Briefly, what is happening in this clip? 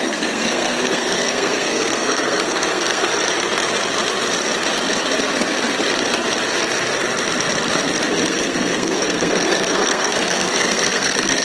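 Model train running along the track: a steady mechanical rattle and whine of the motor, gears and wheels.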